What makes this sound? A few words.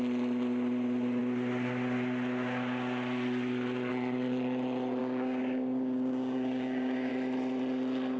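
pulsejet engine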